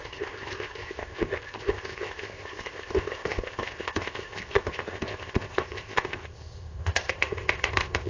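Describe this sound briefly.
Powdered sulfur being dissolved in water by brisk stirring in a plastic bucket: rapid clicking and scraping of the stirrer against the bucket wall with liquid swishing.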